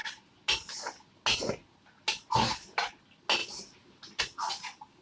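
Metal spatula scraping and clattering against an iron karahi while stirring mutton, in short irregular strokes about twice a second.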